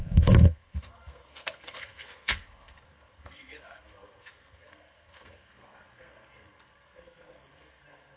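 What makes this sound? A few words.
thump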